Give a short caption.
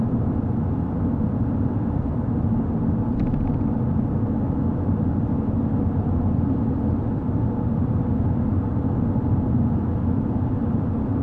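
Steady road and engine noise of a car driving along, a low rumble with a faint hum over it.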